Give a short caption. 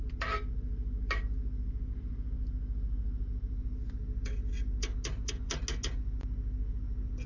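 Steady low rumble inside a truck cab, over which a saucepan's glass lid and a utensil clink against the pot a few times.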